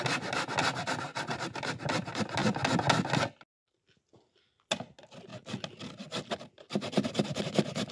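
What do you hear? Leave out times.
Raw cauliflower florets being rubbed against a metal box grater: a fast, continuous rasping of short strokes.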